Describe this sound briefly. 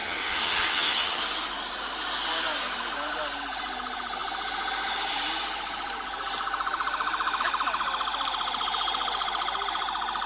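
Siren and road noise from a video filmed in a moving vehicle, heard through a phone's small speaker, so thin with no low end.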